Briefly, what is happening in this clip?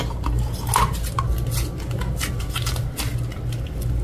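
Slime being squished and worked by hand, giving a steady run of small sticky clicks and crackles with a few louder snaps. A faint steady low hum runs underneath.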